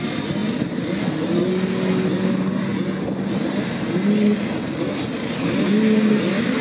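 Several small two-stroke moped motocross bikes idling and being revved at the start gate. Their engine notes rise and fall over one another, and the revving gets louder near the end.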